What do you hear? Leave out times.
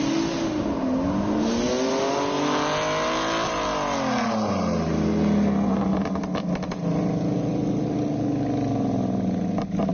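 A drift car's engine revving hard.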